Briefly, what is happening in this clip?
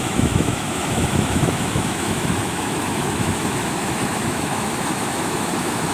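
Waterfall pouring down a rock face: a steady rush of falling water, with gusts of wind buffeting the microphone.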